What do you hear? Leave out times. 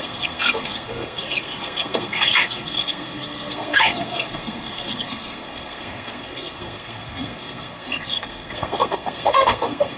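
Young chickens, about two months old, giving faint scattered peeps and clucks.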